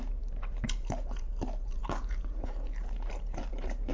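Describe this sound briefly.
Close-miked chewing of sauce-glazed fried chicken: wet, crackling crunches of the fried coating, irregular and continuous, with mouth and biting sounds.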